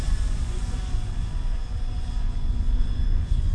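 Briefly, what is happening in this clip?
RC DHC-2 Beaver model's motor and propeller droning steadily at full throttle in the take-off climb.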